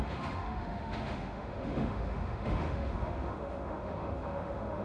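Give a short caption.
Engine of a Tenryu Hamanako Railroad diesel railcar, heard on board, running loudly under power.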